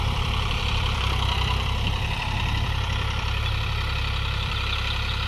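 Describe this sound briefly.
Mahindra Yuvo Tech Plus 415 DI tractor's four-cylinder diesel engine running steadily while pulling a tillage implement through the soil.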